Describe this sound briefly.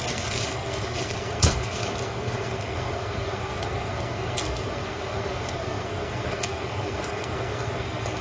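Plastic cling wrap being handled.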